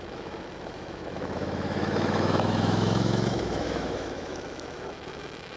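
A motorcycle riding past on a gravel road: its engine note builds as it approaches, is loudest about two and a half to three and a half seconds in, then fades as it rides away.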